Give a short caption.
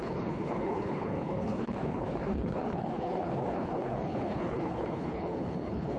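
Singapore MRT train heard from inside the carriage as it runs through a tunnel.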